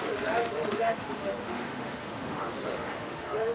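Hoofbeats of a Dutch Harness Horse trotting on a dirt track while pulling a show cart, with voices talking in the background.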